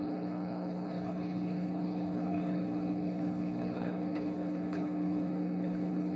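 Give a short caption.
Steady low electrical hum on an old video recording's soundtrack, with a few faint knocks and indistinct voices beneath it.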